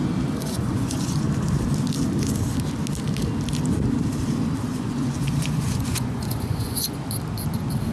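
Gloved fingers scraping and pressing into loose, crumbly garden soil while planting red pearl onion bulbs, with small crackles and ticks of dirt and debris and a sharp click about six and a half seconds in.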